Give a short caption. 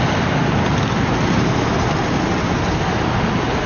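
Steady city street traffic, cars and a truck passing.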